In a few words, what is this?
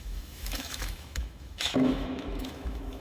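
bang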